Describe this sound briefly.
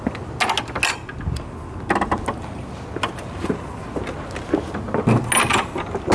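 Keys jangling in short bursts of light metallic jingles and clicks.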